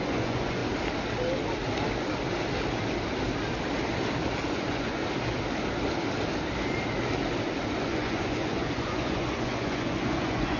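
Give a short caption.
Spring water rushing steadily down a stone-lined garden channel, a constant loud roar of flowing water.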